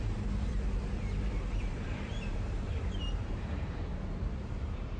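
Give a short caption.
Wind buffeting the camera microphone outdoors: a steady, loud, low rumbling noise with no speech.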